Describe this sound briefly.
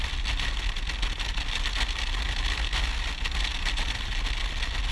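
Motorcycle cruising at a steady road speed, its engine running under a constant rush of wind buffeting the helmet-mounted microphone.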